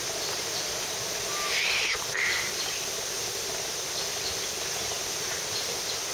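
Steady outdoor background hiss, broken about two seconds in by two sharp, short sounds close together, with a short faint sound near the end.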